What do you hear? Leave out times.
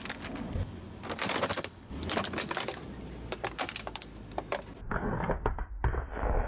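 Plastic toys cracking and breaking under a car tyre: runs of sharp cracks and crunches, in several separate bursts.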